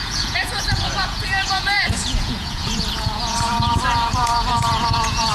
Family Park, Marsaskala, Malta - playground ambience
The rehabilitation of the closed landfill in Marsascala, used as a dumpsite in the 1970s, is one of the projects part financed by EU Funding for the rehabilitation of closed landfills in Malta & Gozo.
The Sant'Antnin Family Park is intended as a leisure area for both local and foreign visitors. The project is spread over 80 tumoli of land. In addition to the recreational park, works have also included the restoration of St. Anthony’s Chapel and the construction of a visitor centre, which serves as an education centre on waste management.
(SD702, DPA4060)
7 April 2017, 17:10